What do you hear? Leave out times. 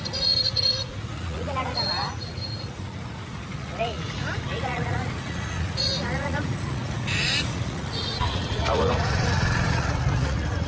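Busy street ambience: a steady rumble of motor traffic, auto-rickshaws and motorbikes, with scattered voices of a crowd and short horn toots now and then.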